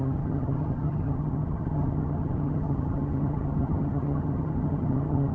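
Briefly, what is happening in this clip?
Cabin noise of a 2019 Aston Martin DB11 V8 cruising at a steady speed: its 4.0-litre twin-turbo V8 runs with an even low hum, under road and tyre noise.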